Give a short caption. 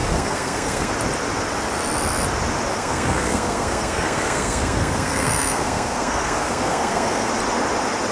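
Outdoor ambience.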